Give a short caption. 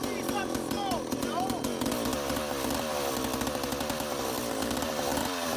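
Large vintage two-stroke felling chainsaw running.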